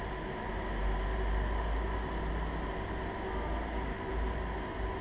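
Steady low rumble and hum of a room air conditioner running, with one sharp click about five seconds in.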